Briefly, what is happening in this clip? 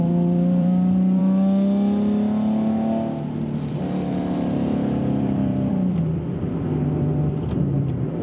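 Nissan 370Z's V6 engine under way, its note rising and falling in pitch as the revs climb and drop through the gears.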